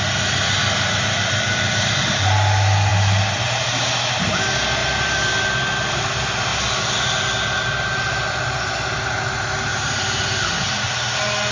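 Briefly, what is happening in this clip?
Three-spindle CNC router running: a high-speed spindle whines as its bit routes grooves into a wooden board, with hissing cutting noise. Steady motor tones change pitch and switch on and off several times as the gantry moves along the cut.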